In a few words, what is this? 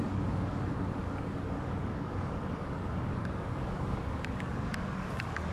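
car engine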